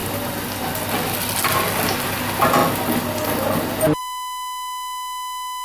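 Malpura batter frying on a tawa, a faint sizzle with a little faint talk. A little past three and a half seconds in it cuts off suddenly to a steady, unbroken beep tone that holds to the end.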